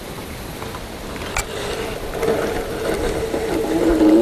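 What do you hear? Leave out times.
A sharp click.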